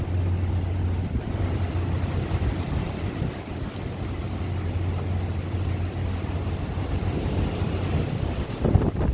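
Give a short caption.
Hurricane wind gusting through trees, buffeting the phone's microphone with a heavy rumble.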